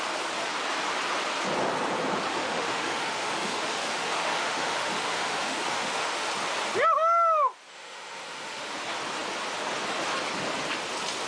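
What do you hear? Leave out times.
Heavy rain pouring down on a moored sailboat's canvas cockpit enclosure and deck, a steady dense hiss.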